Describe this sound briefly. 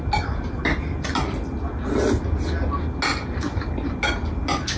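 Metal cutlery clinking and scraping on dinner plates as people eat.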